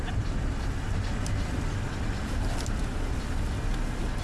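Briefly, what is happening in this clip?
Car in motion heard from inside the cabin: a steady low rumble of road and engine noise.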